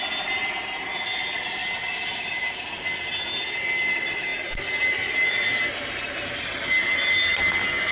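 HO scale model trains running on the layout's DC track: a steady high-pitched whine, with three sharp clicks, the loudest about halfway through.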